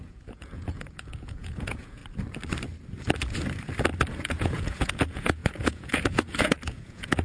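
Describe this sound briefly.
Wind rumbling on a snowmobile-mounted camera's microphone.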